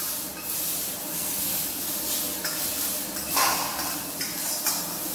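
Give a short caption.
Stir-frying in a wok over a gas burner: a metal ladle and spatula clank and scrape against the pan at irregular intervals while food sizzles.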